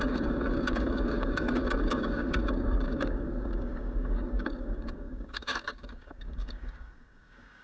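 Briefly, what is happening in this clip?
Bicycle rolling along a paved trail: wind rushing on the microphone with a steady hum and many small rattling clicks.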